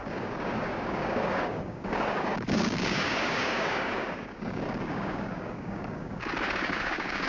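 Heavy automatic gunfire in a dense, continuous rattle of overlapping bursts. It breaks off briefly about one and a half seconds in, eases around the middle, and grows heavier again near the end.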